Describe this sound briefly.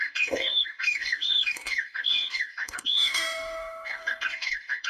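Grey francolin (dakhni teetar) calling.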